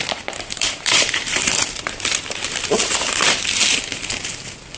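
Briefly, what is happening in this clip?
Fingers handling and picking at a small cardboard earbud box: irregular scratches, rubs and small taps as the box is turned over and felt along its edges for a way to open it, with a few sharper clicks among them.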